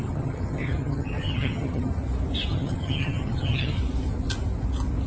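A string of short, high chirping calls, irregularly spaced, over a steady low rumble, with a few sharp clicks near the end.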